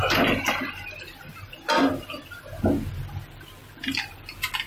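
Cut tomato pieces tipped from a stainless steel bowl into a frying pan, then one sharp metal clank about two seconds in, followed by a softer knock and a few light clicks and taps of metal kitchenware.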